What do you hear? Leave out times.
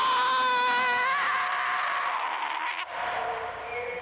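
Basketball dribbling and bouncing on an indoor gym floor, sharp repeated bounces echoing in the hall, mixed with players' voices and calls.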